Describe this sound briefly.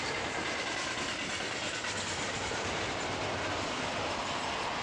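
Double-stack intermodal container train rolling past steadily: continuous noise of steel wheels running on the rails, with a faint high wheel squeal now and then.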